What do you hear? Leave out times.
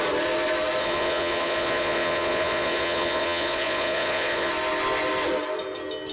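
Steam locomotive's chime whistle blowing the road-crossing signal: two long blasts, a short one, and a last long one, each sounding several notes together. The first two blasts rise slightly in pitch as they start.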